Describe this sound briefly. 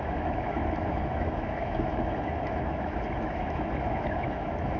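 Steady, muffled rushing of water heard through an underwater camera's housing, with no separate splashes or knocks.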